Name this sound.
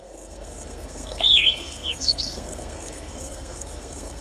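birdsong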